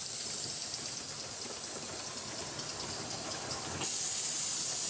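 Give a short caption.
Gauge 1 live-steam model locomotives running with a goods train: a steady hiss of steam with the wheels running on the track. The sound shifts abruptly several times.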